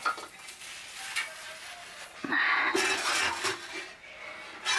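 Light kitchen knocks and clatter as fire-roasted tomatoes are handled on a metal griddle and moved into a bowl. There is a sharp knock at the start and a cluster of clattering strikes about three seconds in.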